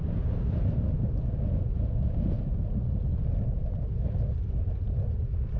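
Wind buffeting a GoPro action camera's microphone while riding a bicycle: a steady low rumble.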